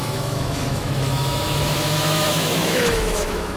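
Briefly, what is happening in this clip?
Sports car engine running hard at speed.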